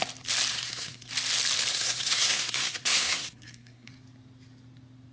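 Clear plastic wrapping crinkling loudly as it is pulled off a camera-lens-shaped coffee mug. It stops about three seconds in, leaving only a few faint handling clicks.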